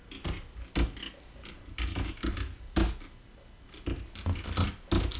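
Computer keyboard keys being pressed: a dozen or so separate, irregularly spaced clicks, the loudest about two and a half seconds in.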